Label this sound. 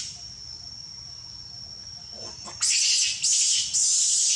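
bird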